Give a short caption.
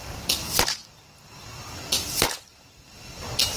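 A string of sharp cracks from a Kral Arms Puncher Armour .22 bullpup PCP air rifle being fired at a paper target, about twenty shots at irregular intervals, often in close pairs.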